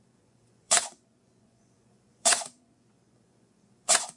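Airsoft AEG gearbox, opened on the bench and run on a LiPo battery through a discrete-logic MOSFET fire control circuit, firing three single semi-auto cycles. Each trigger pull gives one short burst of motor and gear cycling, about one and a half seconds apart.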